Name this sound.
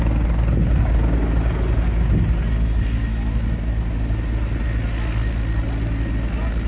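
helicopter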